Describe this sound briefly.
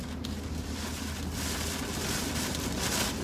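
Wind and heavy rain beating on a car being driven through a hurricane, heard from inside the cabin over a steady low road and engine rumble.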